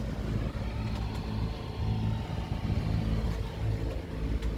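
Sailing catamaran's diesel engine running steadily as the boat motors along, a low even hum under a hiss of wind and water.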